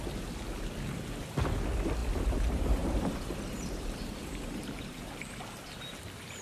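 Heavy rain falling steadily, with thunder: a rumble already rolling at the start, then a sharp thunderclap about a second in whose deep rumble slowly fades away.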